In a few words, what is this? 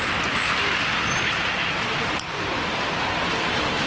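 traffic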